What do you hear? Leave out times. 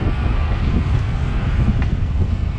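Steady wind buffeting a bike-mounted camera's microphone while riding a road bike at speed, heard as a dense low rumble.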